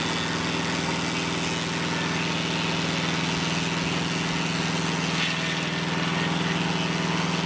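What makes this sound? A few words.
sawmill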